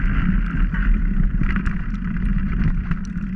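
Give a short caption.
Mountain bike riding fast over a dirt forest trail, heard through a camera mounted on the bike: a loud, steady rumble and rattle from the tyres and frame, with scattered small clicks and knocks.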